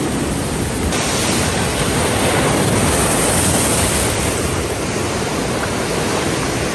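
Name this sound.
ocean surf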